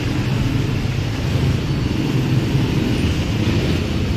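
Steady road-traffic and street noise with a low rumble, picked up by a phone microphone while walking.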